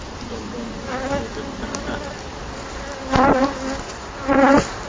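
Honeybees buzzing around a brood frame lifted from an open hive, a steady hum. Twice, about three and four and a half seconds in, a bee buzzes loudly past close by.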